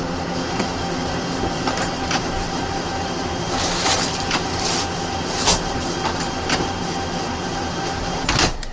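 Office printer's mechanism running, a steady motor whir for about nine seconds with a sharp click about five and a half seconds in and a louder clunk as it stops. It is a print attempt that does not go through: the printer is down.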